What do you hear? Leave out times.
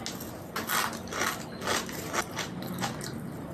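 Close-miked chewing and wet mouth sounds of a man eating soft fried puri with saucy chickpea curry, with many small smacks and clicks. A faint steady low hum sits underneath.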